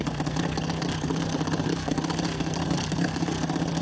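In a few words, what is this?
dragster engine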